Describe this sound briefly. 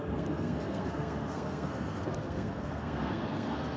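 Light-rail tram running along the line, heard from inside the passenger car: a steady low rumble of the moving car.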